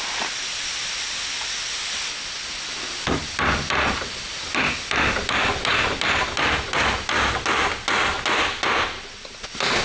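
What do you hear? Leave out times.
Tool blows on wood, most likely a hammer: bursts of quick, sharp strokes separated by pauses.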